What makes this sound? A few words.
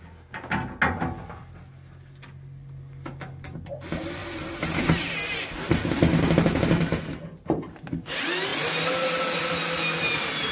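power drill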